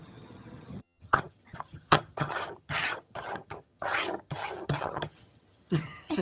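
Upturned plastic cups slid and shuffled over a plastic tabletop in a shell game: a quick, irregular series of short scrapes.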